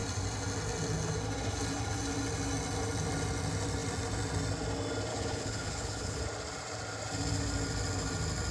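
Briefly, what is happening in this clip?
Electric drill running steadily, spinning a hickory dowel through a cutting die that shaves it down to ramrod size, wood rasping against the cutter.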